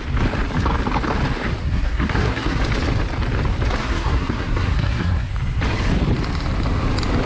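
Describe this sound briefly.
Mountain bike running fast down a dirt singletrack, heard from the rider's camera: a continuous rumble of tyres on loose dirt and the bike shaking over the ground, mixed with wind buffeting the microphone, with a few brief dips in the noise.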